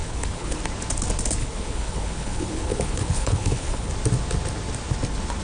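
Typing on a computer keyboard: irregular key clicks in short runs, over a faint steady hum.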